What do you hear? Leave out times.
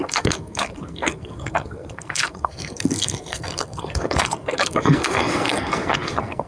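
Close-miked mouth sounds of eating chicken curry and rice by hand.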